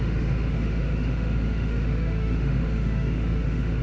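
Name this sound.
skid-steer loader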